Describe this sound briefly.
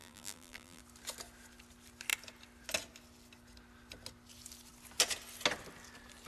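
Hose clamp pliers and hands working a rubber transmission cooler hose off its line at the radiator.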